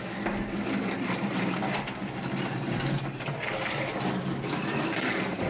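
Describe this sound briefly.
Small motorized toy train running steadily with gear noise, with a few sharp clicks.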